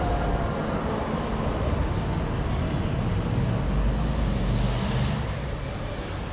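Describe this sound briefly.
City street ambience with a low traffic rumble and passers-by talking.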